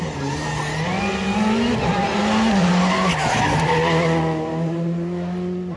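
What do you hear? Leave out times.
Rally car engine revving hard through a hairpin, its pitch rising and falling with throttle and gear changes.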